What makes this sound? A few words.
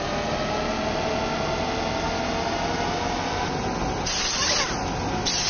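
compressed air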